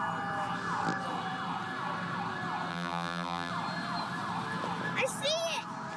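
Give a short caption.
Emergency vehicle siren in a fast yelp.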